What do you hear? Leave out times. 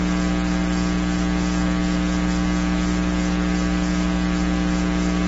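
Steady electrical mains hum with a faint hiss, unchanging, with no other sound: the background noise of a silent archival film soundtrack.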